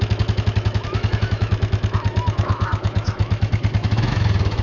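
Motorcycle engine idling with a steady, rapid putter. The revs rise briefly about four seconds in.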